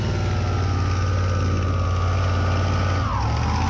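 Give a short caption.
Chevrolet C10 pickup's engine idling with a low rumble.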